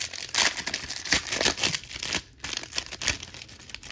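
Wrapper of a 1997 Press Pass Action Vision trading-card pack crinkling and tearing as it is opened by hand: a quick run of crackly rustles, busiest in the first two seconds.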